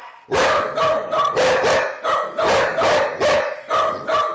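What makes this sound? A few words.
dog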